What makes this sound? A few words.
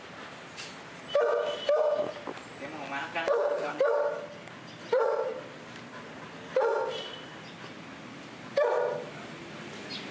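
dog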